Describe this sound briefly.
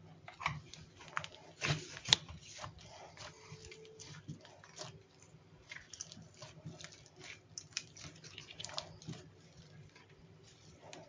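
Pink slime being kneaded, squeezed and pulled by hand, giving faint, irregular sticky clicks and crackles, with a few sharper pops standing out.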